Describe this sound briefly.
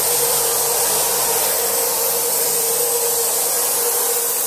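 A flocking machine blowing spray-on insulation out through a hand-held spray gun: a steady hiss of air with a constant hum under it.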